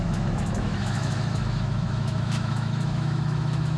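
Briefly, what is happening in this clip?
Small-block Chevy V8 of a Square Body Chevy C10 drift truck running hard on the street. Its note climbs with two bursts of acceleration, dropping sharply between them.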